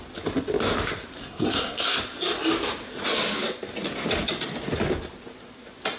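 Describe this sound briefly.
Cardboard shipping case scraping and rubbing as it is worked off a tightly packed stack of shrink-wrapped card boxes.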